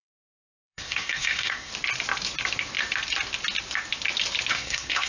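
Chicken wings deep-frying in hot oil in a skillet: a dense, steady crackle and sizzle of popping oil. It starts abruptly about a second in, after a silent gap.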